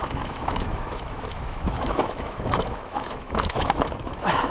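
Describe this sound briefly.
Mountain bike descending a rough, rocky dirt trail: tyres crunching over dirt and stones, with the frame and chain rattling and knocking over the bumps.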